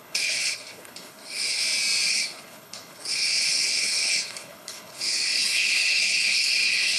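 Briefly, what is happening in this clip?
Hair straightener gliding down strands of hair, making a high hiss with a faint whistle-like tone.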